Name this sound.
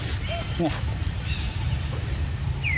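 monkey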